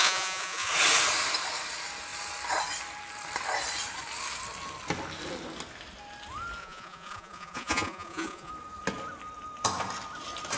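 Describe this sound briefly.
Hot tempering oil with fried neem flowers, mustard seeds and dried chillies poured into boiling tamarind rasam.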